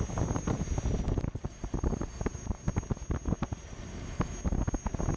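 Wind buffeting the microphone of a camera moving along with an electric unicycle, a heavy low rumble broken by irregular gusts and knocks from the road.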